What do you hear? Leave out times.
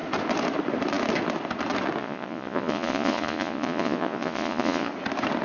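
Aerial firework shells bursting, first as separate sharp bangs in quick succession.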